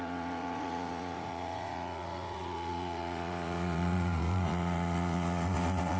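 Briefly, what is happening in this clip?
A 2 hp two-stroke outboard motor of the whipper-snipper type, running and pushing a small dinghy.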